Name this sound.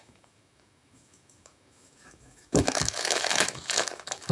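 tea bag wrappers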